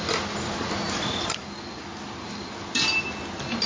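Metal clinks and knocks from railroad car end hardware being handled, with one sharp ringing clank about three seconds in. A steady background hiss cuts off about one and a half seconds in.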